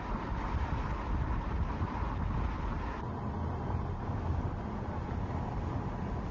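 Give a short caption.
2015 Volkswagen Touran driving at road speed.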